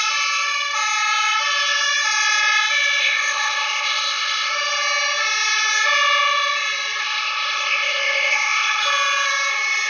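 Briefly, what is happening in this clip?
Several German fire-engine two-tone sirens (Martinshorn) sounding at once from a passing convoy, their alternating high-low tones overlapping out of step in a continuous jumble.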